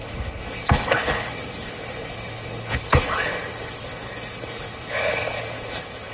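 A Fiskars splitting tool striking into a large log round twice, about two seconds apart, each blow a sharp crack.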